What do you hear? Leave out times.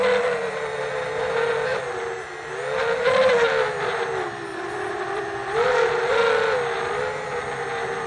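Quadcopter's electric motors and propellers whining, recorded on board, the pitch rising and falling with throttle.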